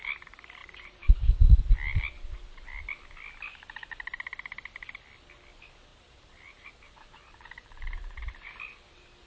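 Frogs calling in a chorus of rapid pulsed trills and chirps. Two deep, low thumps stand out, a loud one about a second in and a softer one near the end.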